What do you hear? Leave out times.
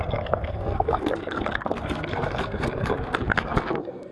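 Underwater water noise picked up by a camera below the surface.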